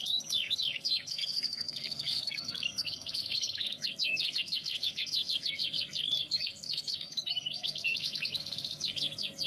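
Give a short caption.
Two domestic canaries singing together, an unbroken stream of fast, high-pitched rolling trills and chirps.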